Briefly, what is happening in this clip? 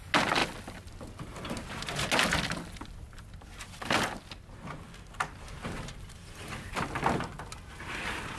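Old wooden boards pulled from a truck bed and thrown one after another onto a pile of lumber, each landing with a sharp wooden clatter, about a dozen times at uneven intervals.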